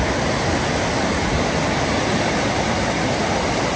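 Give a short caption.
Fast mountain stream rushing over rocks and bare rock slabs, a steady loud rush of water.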